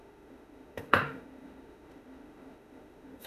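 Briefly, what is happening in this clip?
Kitchen scissors snipping and cracking through the hard shell of a king crab leg. There are a few sharp clicks.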